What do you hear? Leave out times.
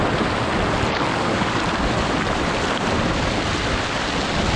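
Jets of spring water arcing from a fountain structure and splashing steadily onto the pool surface, a continuous hissing spatter like heavy rain.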